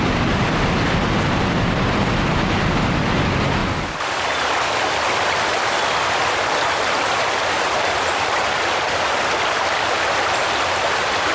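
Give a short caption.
Heavy rain pouring down, a dense steady hiss.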